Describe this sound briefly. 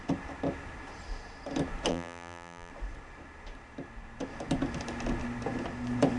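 Scattered clicks, taps and scrapes of a motion-sensor wall switch being handled and screwed into its wall box, over a faint steady high whine.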